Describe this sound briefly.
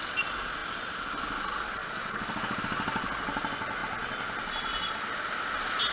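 Motor scooter riding slowly through busy two-wheeler traffic: steady engine and road noise.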